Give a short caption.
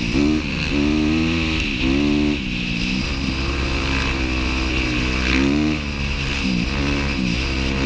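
Dirt bike engine revving up and dropping back over and over as the rider accelerates, shifts and rolls off.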